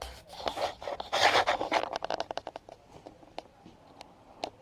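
Handling noise of a small action camera being grabbed and lifted: a loud stretch of scraping and rubbing right against the microphone, followed by a run of separate clicks and knocks that thin out toward the end.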